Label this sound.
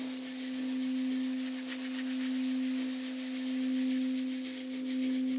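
singing bowl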